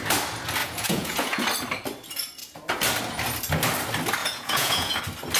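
Repeated crashing and clattering as things on a desk are smashed with a stick, with glass clinking and objects breaking.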